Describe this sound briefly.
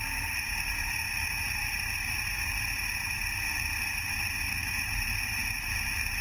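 Super Comp dragster's V8 engine idling, heard up close from the car.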